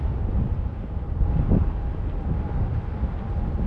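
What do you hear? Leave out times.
Wind buffeting the microphone outdoors, a fluctuating low rumble.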